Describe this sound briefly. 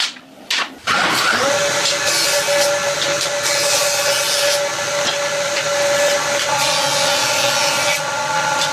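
Irregular knocks and taps of hand work on wood.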